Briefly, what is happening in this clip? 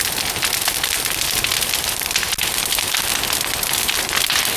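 Large bonfire of a brush pile of tree branches burning hard: a dense, continuous crackling and popping of the burning wood.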